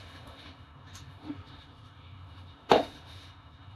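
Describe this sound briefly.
Water lapping and small splashes in a plastic baby basin as a cup is dipped and moved through it, with one sharp hit.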